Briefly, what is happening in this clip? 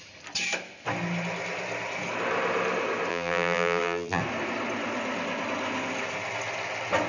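Multi-head tapping machine running, its spindle motor humming under the hiss of coolant spraying onto the taps.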